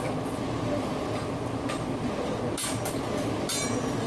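A teppanyaki chef's metal spatula clinking against the steel griddle: a few sharp metallic strikes with a short high ring, the loudest about two and a half seconds in, over a steady restaurant hum.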